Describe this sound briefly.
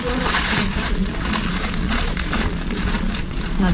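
Food packaging rustling and crinkling in irregular bursts as it is handled, with a few brief voice fragments.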